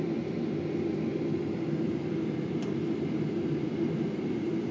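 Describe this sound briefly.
Steady cabin noise of a jet airliner with its engines at idle, a low drone that does not change, while the plane waits on the ground before takeoff.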